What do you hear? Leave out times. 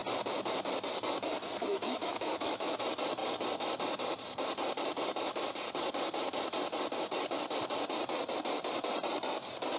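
Spirit box (radio scanner) sweeping rapidly through stations: steady choppy static with brief broken fragments of broadcast sound. The ghost hunter takes one fragment for a spirit saying the name "Peggy".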